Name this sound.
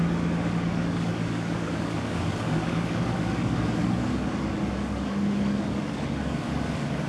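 ferry engine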